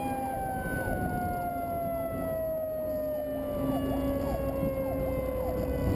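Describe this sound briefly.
Fire truck siren slowly winding down, its pitch falling steadily the whole way, over the rumble of the moving truck and road noise.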